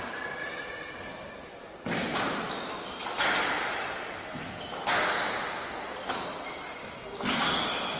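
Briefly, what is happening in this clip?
Squash rally.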